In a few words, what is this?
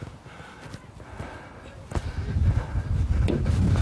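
ball bounce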